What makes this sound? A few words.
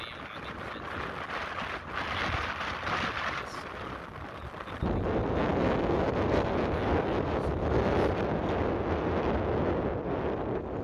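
wind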